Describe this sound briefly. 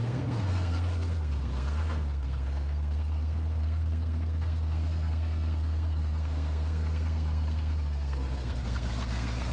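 Race car engine heard from inside the cockpit, running low and steady at idle as the car rolls slowly.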